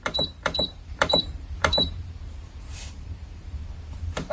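Cuckoo pressure rice cooker's control panel beeping as its buttons are pressed to set the cooking time: six short high beeps, each with a button click, five of them in the first two seconds and one more near the end.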